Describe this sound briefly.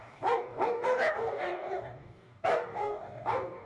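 Several street dogs barking in a tense standoff: about six sharp, loud barks in quick succession.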